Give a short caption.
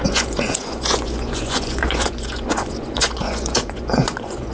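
A person eating chicken curry: chewing and biting, heard as many short, irregular clicks, with a steady low hum underneath.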